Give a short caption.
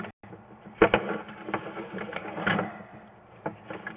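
Sewer inspection camera being pushed along a drain line: a continuous clattering and scraping from the push cable and camera head, broken by a few short pauses.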